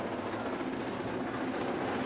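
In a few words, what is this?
steam locomotive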